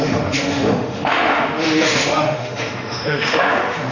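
Voices chattering in a pool hall, with several sharp clicks of pool balls striking one another.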